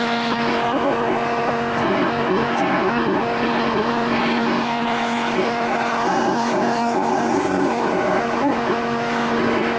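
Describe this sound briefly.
A pack of dirt-track street stock cars racing, their engines running together in a steady loud drone that wavers up and down in pitch as the cars circle the oval.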